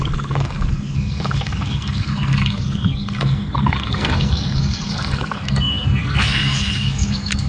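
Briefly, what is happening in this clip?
Birds chirping and singing along a wooded creek, over a steady low hum, with scattered small clicks and light water sounds.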